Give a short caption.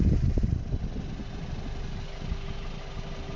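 Portable 12-volt air compressor running with a steady mechanical hum.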